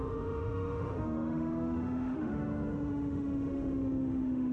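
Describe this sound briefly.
Aprilia Tuono V4 1100 Factory's V4 engine under way.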